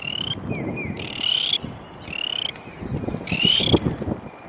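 Frogs calling: short, high, rising peeps, about one a second. Light rustling in dry grass and leaves comes in near the end.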